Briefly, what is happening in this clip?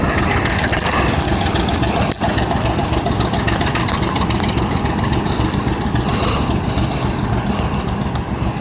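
Distant ChME3 diesel shunting locomotive's six-cylinder engine running steadily as it hauls a train, growing slightly fainter.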